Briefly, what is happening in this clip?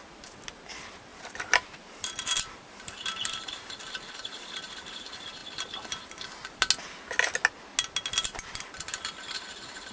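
Screwdriver turning slotted steel head studs down into an engine block: irregular metallic clicks and ticks of the blade in the stud slots, with several short spells of scraping and rattling. The studs are being run down by hand until they bottom out, before torquing.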